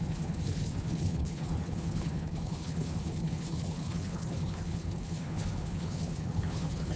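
Inside the cabin of a 2019 Mustang GT with its 5.0-litre V8 cruising on a snowy highway: a steady low engine drone over a constant hiss of winter tyres on slush and snow.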